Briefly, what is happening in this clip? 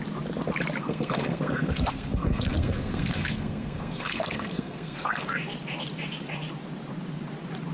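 Water sloshing and dripping with twigs and branches scraping and clicking as a person wades waist-deep through a brushy swamp, irregular and close.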